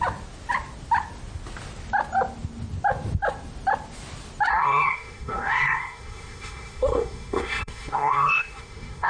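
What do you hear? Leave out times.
A kitten mewing over and over.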